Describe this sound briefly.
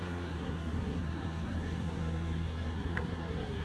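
Heavy diesel engines running steadily, from a Caterpillar 320D excavator and a loaded dump truck, with a few sharp metallic knocks.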